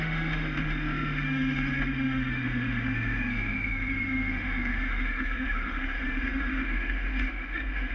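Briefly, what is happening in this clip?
Honda Hornet's inline-four motorcycle engine coming off the throttle as the bike slows.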